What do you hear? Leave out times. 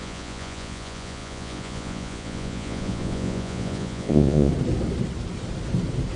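Steady rain falling.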